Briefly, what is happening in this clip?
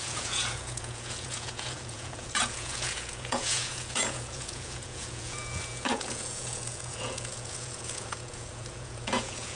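Crepe griddle sizzling steadily.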